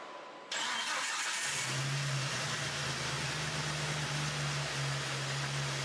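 Turbocharged Jeep Wrangler TJ 4.0 straight-six catching about one and a half seconds in and then running steadily with a loud rushing noise. It is a break-in run on a freshly installed camshaft.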